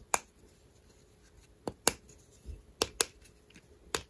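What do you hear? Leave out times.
Small plastic toy pieces being handled.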